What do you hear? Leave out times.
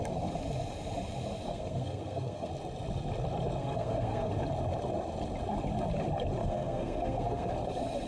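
Muffled underwater sound of a scuba diver breathing through a regulator.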